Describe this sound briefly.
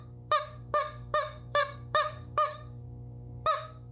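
Rubber chicken squeeze toy squawking again and again in quick short honks, mixed with the talking dancing cactus toy repeating the squawks back.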